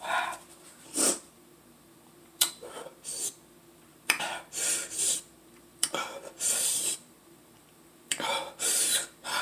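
A woman's sharp, hissing breaths and sniffs, about seven short bursts with pauses between, as she sniffs with a runny nose and blows out against the burn of very spicy sauce.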